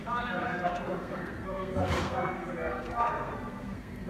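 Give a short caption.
Indistinct talking.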